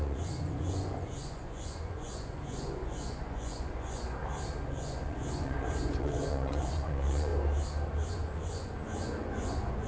Pina, Recife - PE, República Federativa do Brasil - Pina Mangrove 01
H4n. Project Mangroves Sound